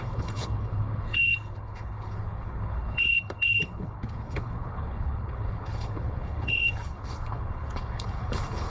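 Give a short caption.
Short high-pitched beeps from a handheld package scanner, five in all.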